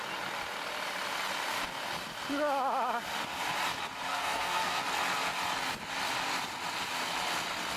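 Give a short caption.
Small two-stroke auxiliary engines of several Saxonette and Spartamet motor-bicycles running together on a group ride, heard from one of the moving bikes. Several steady engine notes sit at slightly different pitches.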